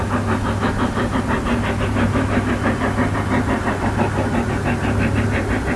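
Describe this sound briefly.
Exhaust beats of a Brienz Rothorn Bahn steam rack locomotive, No. 2, in a rapid steady chuffing as it works hard pushing its carriages up the steep rack line, with a steady low hum beneath.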